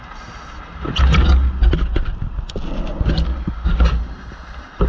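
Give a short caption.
Exhaled bubbles from a scuba diver's regulator, heard underwater: a bubbling gurgle with clicks, in two bursts.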